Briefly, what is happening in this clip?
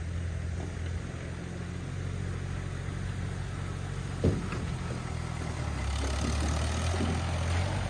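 Allis-Chalmers D10 tractor's four-cylinder gasoline engine running at a steady low speed as the tractor is driven onto a trailer.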